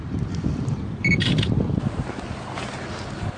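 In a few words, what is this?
camera shutter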